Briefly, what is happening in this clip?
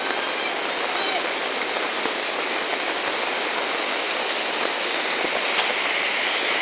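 Muddy storm floodwater rushing steadily past, with rain falling, as one even rushing noise.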